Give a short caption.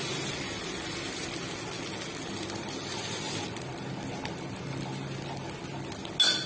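Bhagar (barnyard millet) dosa batter sizzling on a hot oiled non-stick tawa as it is poured and spread with a steel ladle.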